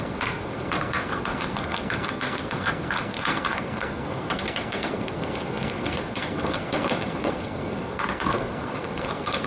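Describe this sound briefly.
Small screwdriver backing the screws out of a netbook's plastic bottom cover: irregular runs of small clicks and ticks as the bit works in the screw heads, with short pauses between screws.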